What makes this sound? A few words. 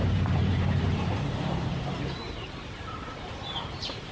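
chicken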